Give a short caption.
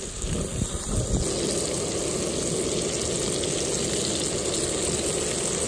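Breaded burbot fillets sizzling in hot oil in a cast iron skillet, a steady frying hiss. Wind buffets the microphone with an uneven low rumble that comes and goes.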